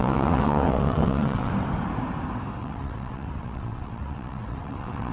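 Road traffic noise: a motor vehicle passing, loudest about half a second in and then slowly fading into a steady low rumble.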